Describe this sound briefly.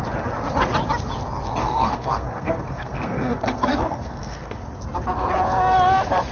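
A backyard flock of mixed-breed hens clucking and calling while they forage.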